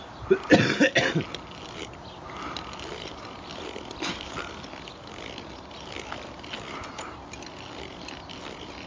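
Hand armour-cutting tool being turned around a 6 mm steel-wire-armoured cable, scoring through the armour. A few loud clicks about half a second in, then quieter repeated clicking and scraping.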